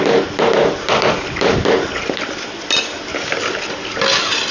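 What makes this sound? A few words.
rubber mallet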